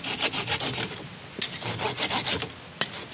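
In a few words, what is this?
woodworking tool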